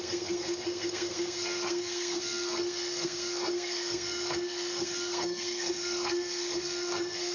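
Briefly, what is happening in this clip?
Honing of a VW Beetle cylinder liner: the abrasive stones of the hone scrape inside the clamped liner over the steady hum of the honing machine's drive, with a fast pulsing rhythm.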